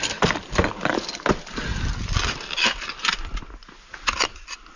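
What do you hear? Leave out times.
Irregular sharp knocks and crunches of ice-climbing gear striking ice and snow.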